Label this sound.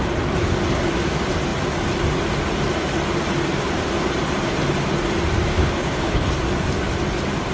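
rain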